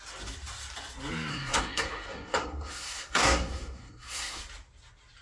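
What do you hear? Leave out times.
A truck grille and headlight assembly being handled and pushed into place against the front of the truck: rubbing and scraping.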